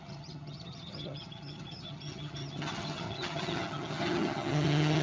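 All-wheel-drive rally car approaching on a gravel stage, its engine growing steadily louder and holding a steady note over the last second. Before it arrives, a bird chirps rapidly, about five chirps a second.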